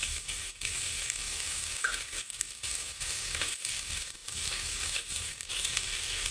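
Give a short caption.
Chopped onion sizzling in hot oil with coriander in an aluminium pressure cooker pan: a steady frying hiss with frequent small crackles and pops.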